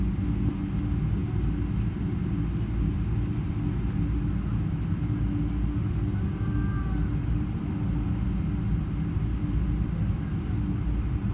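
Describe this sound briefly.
Boeing 777-300's jet engines at taxi power, heard inside the passenger cabin: a steady low rumble with a constant hum.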